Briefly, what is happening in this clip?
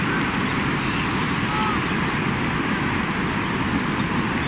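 Fast-flowing muddy floodwater rushing and churning in a swollen river, a steady, even rush of water.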